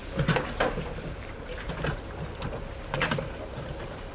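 Footsteps on a wooden deck and the handling of a spinning rod and reel: a few scattered soft knocks and clicks over a faint steady hum.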